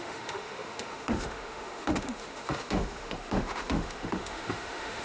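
A front door being opened, then a run of heavy thuds, most about three-quarters of a second apart, that sound like footsteps going in through the doorway. A steady hiss lies underneath.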